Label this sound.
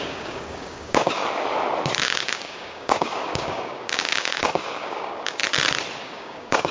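firework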